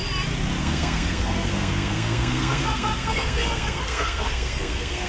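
Busy outdoor city ambience: a steady low traffic rumble, with one vehicle's engine rising in pitch through the first half. People's voices and many short high chirps sit over it.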